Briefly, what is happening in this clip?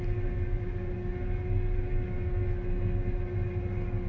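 CLAAS Lexion combine harvester running steadily while harvesting, heard inside the cab as a low rumble with a constant hum.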